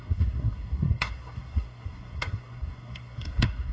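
PEL 609 electric fence charger clicking with each output pulse, four sharp clicks about 1.2 seconds apart. The steady pulsing shows the repaired unit firing again instead of staying on solid.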